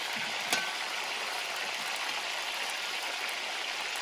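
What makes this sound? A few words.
frying food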